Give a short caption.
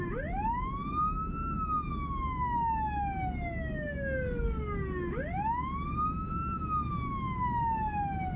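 Ambulance siren on its wail setting.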